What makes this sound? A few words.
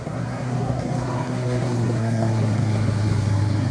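utv engine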